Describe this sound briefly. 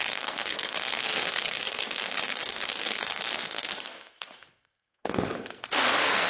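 24-shot fountain-style consumer fireworks cake firing.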